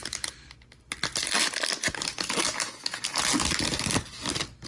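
Wrapper of a 2021 Panini Absolute football card pack being torn open and crinkled by hand, in crackly bouts with a short pause about a second in, stopping just before the end.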